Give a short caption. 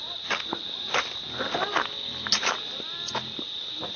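A steady high-pitched drone of insects.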